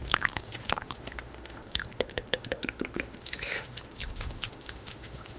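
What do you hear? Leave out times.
Close-miked ASMR mouth sounds: wet lip smacks, tongue clicks and mock chewing, as if eating something plucked from the air, in a quick, irregular run of soft clicks.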